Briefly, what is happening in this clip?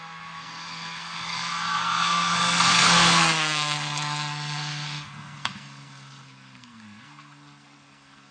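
Rally cars running flat out on a gravel stage: engines revving hard and dropping in pitch as they go past, with the pitch stepping at gear changes and gravel and tyres hissing.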